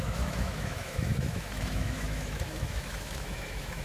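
Lada Niva 4x4 engine running as the car crawls through mud, under irregular low rumbling from wind on the microphone.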